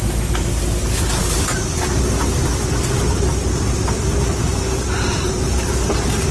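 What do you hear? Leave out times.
Strong wind buffeting the microphone in gusts, with a steady low hum underneath.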